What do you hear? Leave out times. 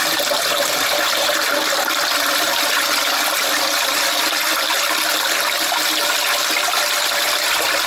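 Twyford Classic 6-litre low-level cistern flushed by its lever into a New Selecta toilet pan.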